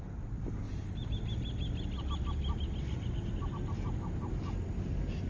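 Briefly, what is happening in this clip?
Birds calling: a quick run of about a dozen short, high, falling notes, overlapped by two short runs of lower clipped notes, over a steady faint high insect whine.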